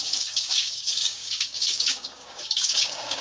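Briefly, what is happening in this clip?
Water from a garden hose splashing and spattering onto metal patio chairs and the wet floor beneath, a continuous hiss broken by irregular spatters.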